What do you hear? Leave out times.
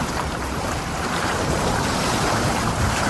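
Jeep Cherokee XJ wading a shallow creek, its engine running under the splash of water around the tyres.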